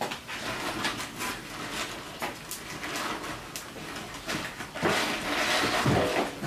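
Paper and kindling crackling as a fire catches in a wood-fired bread oven, with rustling and knocks as the fuel is pushed in. The crackle grows louder for a second or so about five seconds in, with a low knock near six seconds.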